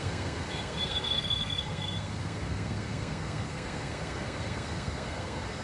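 Floodwater rushing through the raised gates of a river barrage: a steady, even rush of noise with a low rumble underneath.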